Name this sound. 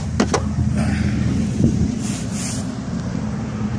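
cooler lid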